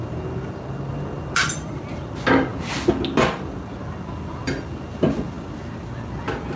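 Metal spatula scraping and knocking against the steel top of a flat-top griddle. There are several short scrapes and clinks between about one and a half and five and a half seconds in, the first the loudest.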